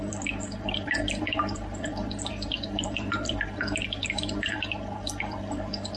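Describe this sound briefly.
Underwater reef ambience: dense, irregular clicking and crackling over a steady low hum.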